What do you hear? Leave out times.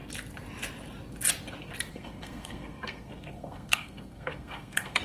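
A person biting into and chewing a burger: wet mouth noises with many short, sharp clicks scattered throughout.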